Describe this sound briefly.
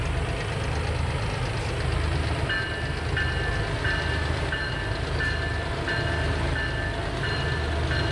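Diesel locomotive engine running and drawing closer, a low rhythmic throb that grows louder.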